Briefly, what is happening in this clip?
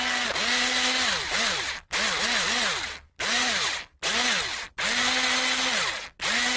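Electric drill motor running in many short bursts, each one spinning up to a steady whine and winding back down.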